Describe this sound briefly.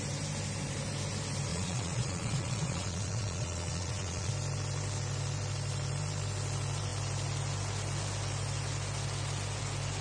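Diesel engine of a 2015 Doosan P425/375 portable air compressor idling steadily at about 800 rpm.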